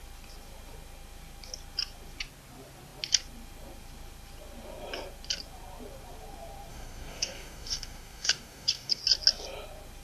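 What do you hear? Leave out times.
Scattered sharp metallic clicks and taps from a hand tube-flaring tool being handled and set up.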